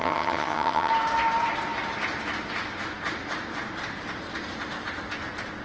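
Scattered clapping from a small crowd of spectators, many irregular claps that thin out and fade.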